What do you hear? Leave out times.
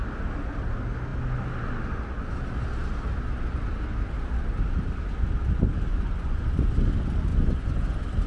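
Road traffic passing on a main road, a steady wash of car engines and tyres, with wind rumbling on the microphone.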